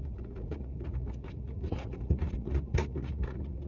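Insulated wires being pushed and folded into a small plastic junction box by hand: irregular light clicks and rustles of cable and plastic, with a sharper click about three seconds in.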